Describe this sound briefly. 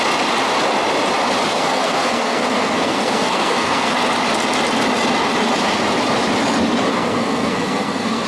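Double-headed freight train, EF66 and EF210 electric locomotives hauling container wagons and Wam 80000 boxcars, approaching and growing steadily louder.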